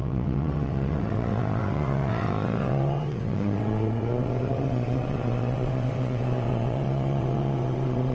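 Yamaha R6 sport motorcycle's inline-four engine accelerating. Its pitch rises, drops sharply at an upshift about three seconds in, then climbs steadily again in the next gear.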